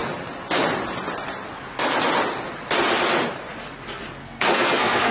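Machine-gun fire: five short bursts, each starting suddenly and fading away over about a second, spaced unevenly.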